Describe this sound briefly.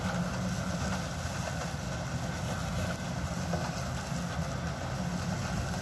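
Yanmar HS2000 sugarcane harvester's 187 hp diesel engine running steadily under load as it cuts cane and its elevator feeds chopped cane into a truck alongside. A constant mechanical din with a thin steady whine over it.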